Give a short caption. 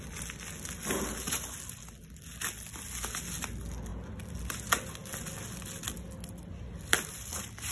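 Packaging being unwrapped by hand: irregular crinkling, crackling and tearing of plastic wrapping as a parcel is opened, with sharp clicks and rustles throughout.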